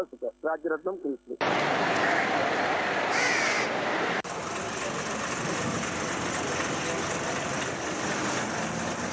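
Busy bus-stand noise of bus engines running and people talking, starting suddenly about one and a half seconds in. A crow caws briefly a couple of seconds later, and an engine note rises near the end.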